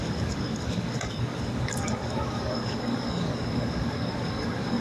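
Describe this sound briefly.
Mostly quiet, with faint chewing close to the microphone and a few soft clicks.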